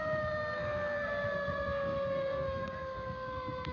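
Emergency siren wailing in one long, slowly falling tone, with low noise underneath.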